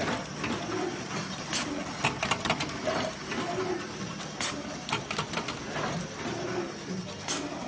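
Automatic water-seal and heat-shrink-tube insertion wire-crimping machine running, a steady mechanical hum broken by frequent sharp clicks and knocks from its moving mechanism.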